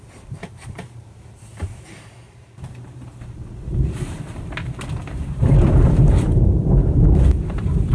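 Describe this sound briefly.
Loud thunder.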